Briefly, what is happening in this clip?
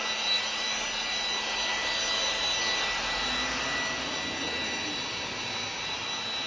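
Corded handheld electric blower running at full speed: a steady high motor whine over a rush of air.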